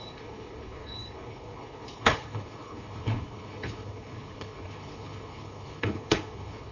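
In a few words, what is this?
induction cooktop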